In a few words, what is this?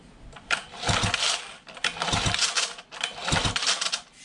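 outboard motor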